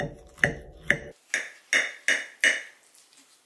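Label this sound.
knocks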